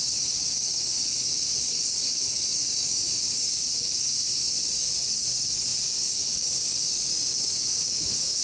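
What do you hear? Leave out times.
Chorus of cicadas in the trees.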